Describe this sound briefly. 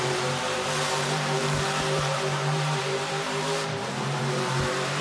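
A monster truck's engine revving hard while the truck spins donuts.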